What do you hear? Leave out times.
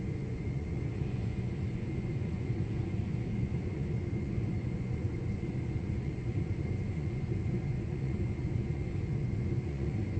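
Cabin noise of a jet airliner landing: a steady rumble of engines and airflow.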